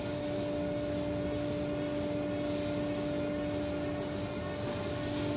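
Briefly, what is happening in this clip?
ShopBot CNC router spindle running: a steady whine that drops away and comes back several times, over a constant hiss.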